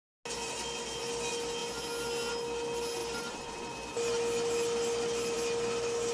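Table saw running with a steady hum while a thin sheet-goods back panel is fed through it. The sound cuts in suddenly just after the start and gets louder about three and a half seconds in.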